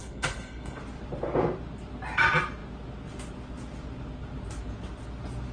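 Light kitchen handling noises: a soft click, a brief rustle-like sound, and one short, sharper clink about two seconds in, then quiet room tone.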